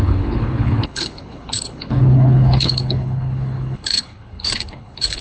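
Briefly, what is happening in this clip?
Front brake caliper bolts being run in with a ratchet.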